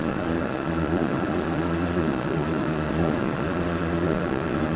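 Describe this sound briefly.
Steady hum of a handheld laser welding machine and its water chiller running.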